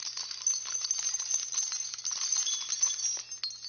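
Jingling bells: a dense, high shimmer of many small metallic jingles that fades out near the end.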